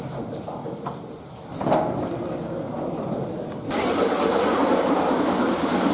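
Steam-driven mill machinery running with a steady low rumble. About three and a half seconds in, the sound changes suddenly to the beam engine itself, louder and with a steady hiss of steam over its running.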